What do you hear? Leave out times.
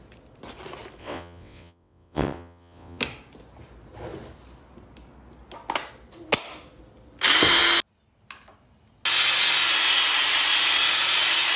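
Cordless drill, a Ryobi, spinning a nylon bristle brush wheel against a wooden tabletop edge, abrading off the old finish.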